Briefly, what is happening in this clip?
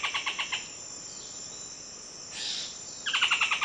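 Buff-throated foliage-gleaner singing.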